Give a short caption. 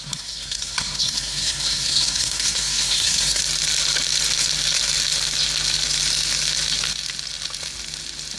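Scattered sharp ticks over a low hum.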